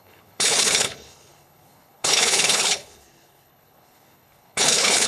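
Pneumatic impact wrench hammering in reverse on a large (1 5/16 in) hub nut, loosening it off a rear brake drum hub. Three rattling bursts, each about half a second to a second long, with pauses between them.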